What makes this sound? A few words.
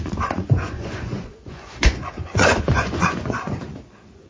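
dog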